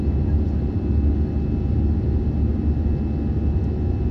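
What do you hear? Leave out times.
Steady cabin drone of an Airbus A320's turbofan engines climbing after takeoff, heard inside the cabin at a window seat beside the engine: a deep, even rumble with a few faint, steady whining tones above it.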